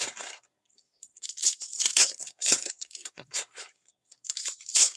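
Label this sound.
card pack wrapper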